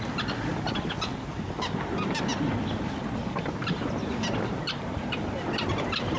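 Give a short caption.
Sociable weavers calling at their colony.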